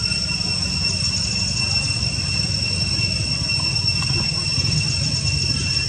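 A steady, high-pitched insect drone over a constant low rumble.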